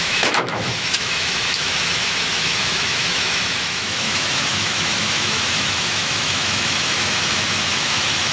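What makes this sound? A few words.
noise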